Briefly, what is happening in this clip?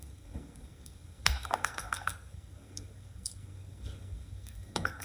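Monkey nibbling a person's fingernail with its teeth.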